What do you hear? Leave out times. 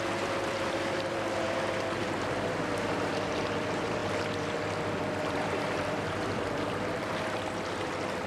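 Steady engine drone with several held tones, over an even hiss of noise like running water.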